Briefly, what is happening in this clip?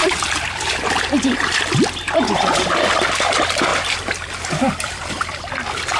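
Hands splashing and sloshing irregularly in shallow muddy water as people grope for fish by hand.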